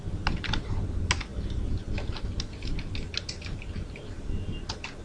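Computer keyboard being typed on: irregular, quick keystroke clicks, several in a second at times, with short pauses between runs.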